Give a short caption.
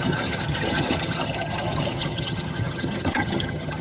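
Water trickling and lapping steadily around the boat.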